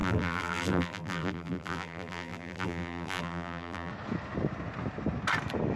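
Empty log truck, its trailer carried piggyback on the tractor, driving past with its diesel engine running as a low rumble, under repeated sharp knocks and thumps on the microphone.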